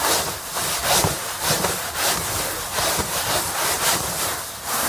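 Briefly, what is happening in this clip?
A wet cloth wiped back and forth across a wooden tabletop: a continuous rubbing made of repeated strokes.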